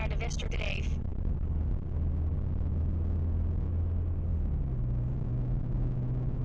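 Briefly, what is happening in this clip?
Car engine and road noise heard from inside the moving car.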